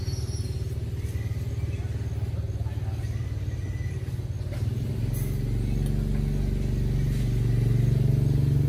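Low, steady engine rumble of street traffic, swelling louder about halfway through as a vehicle comes near.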